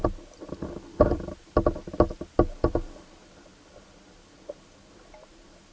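About a dozen muffled underwater knocks and clunks in the first three seconds, from a submerged camera's waterproof housing being bumped and shifted, then only a faint steady hum.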